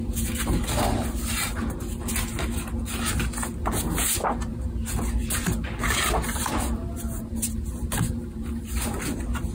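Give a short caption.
Loose paper notecards being handled and leafed through by hand: repeated soft rustles and flicks of card against card.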